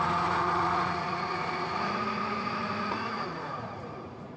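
Countertop electric blender running, whirring a liquid yogurt drink. The motor runs loud and steady at first, then eases off, and its pitch sinks as it slows near the end.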